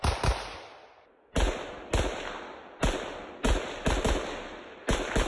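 AR-style pistol being fired in a rapid, uneven string of about a dozen shots, several coming in quick doubles, each shot trailing off in an echo.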